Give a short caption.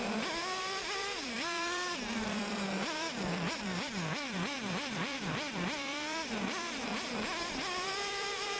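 Small, high-revving motor of a radio-controlled car, its pitch surging up and down with the throttle.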